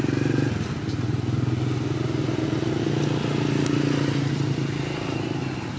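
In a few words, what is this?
vehicle engine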